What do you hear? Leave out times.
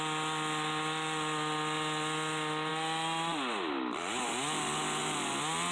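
Chainsaw mounted in a chainsaw mill, running at high speed as it rips lengthwise through a poplar log, cutting a 1.5-inch board. The engine note holds steady for most of the cut.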